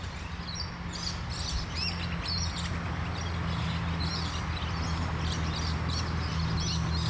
Mitchelton, Brisbane. Down by the Creekbed.
Late afternoon, bird calls, running creek water, cars in nearby street.
Everton Park QLD, Australia, 11 July 2010